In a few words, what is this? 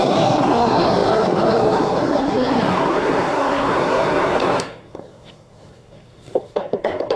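heat gun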